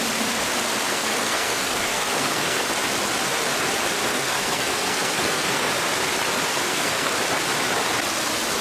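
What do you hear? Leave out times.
Waterfall pouring off a rock ledge, a loud, steady rush of falling water.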